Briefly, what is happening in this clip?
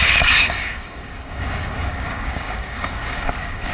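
Longboard's urethane wheels rolling on asphalt with a steady rumble and wind on the microphone.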